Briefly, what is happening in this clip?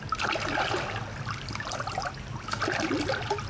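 Water splashing in irregular bursts as hands scoop and work in a shallow stream.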